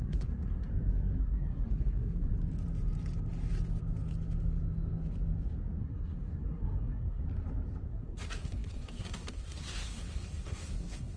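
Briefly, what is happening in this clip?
E5 Series Shinkansen running at speed, heard from inside the passenger car: a steady low rumble.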